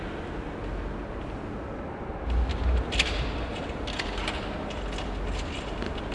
Unterbilk, Düsseldorf, Deutschland - Düsseldorf, Zollhof 11
Inside the wide, high and open, glass, steel and stone architecture. The ventilation, voices and the reverbing sounds of steps and doors in the central hall of the building.
This recording is part of the exhibition project - sonic states
This recording is part of the exhibition project - sonic states
soundmap nrw - sonic states, social ambiences, art places and topographic field recordings